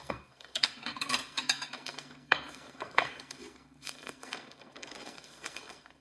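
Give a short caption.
Sheets of packing paper rustling and crinkling as plates are wrapped one after another, with a few sharp clinks and knocks of the plates.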